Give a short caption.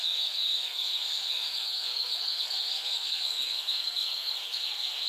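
A large flock of ducklings peeping together in a brooder barn.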